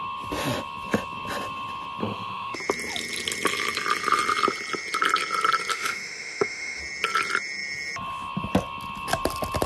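Milk poured from one plastic baby bottle into another, with the pitch rising slightly as it fills. Plastic bottles and caps click and knock as they are handled, ending in a quick run of clicks, over a faint steady hum.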